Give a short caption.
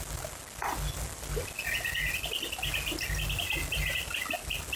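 Small birds chirping and calling repeatedly, in quick trills and short chirps, over a low steady rumble.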